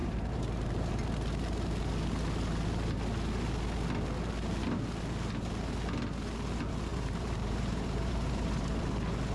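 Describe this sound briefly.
RK37 tractor running steadily under load with a bush hog rotary cutter shredding brush: a dense, even machine noise over a low engine hum, with scattered short cracks of wood and debris.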